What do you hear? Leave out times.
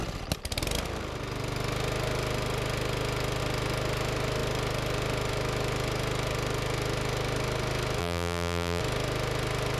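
Small four-stroke petrol lawnmower engine being pull-started: a few short pulls of the recoil starter.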